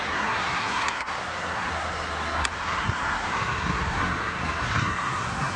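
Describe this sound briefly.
Gusty wind buffeting the microphone over the steady noise of a twin-engine jet airliner's engines on final approach.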